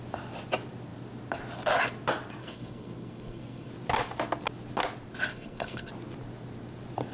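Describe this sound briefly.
Scattered sharp taps and knocks from a plastic dough scraper cutting bread dough against a bamboo cutting board, and from dough pieces being handled and set down. The taps come irregularly, a dozen or so loud ones.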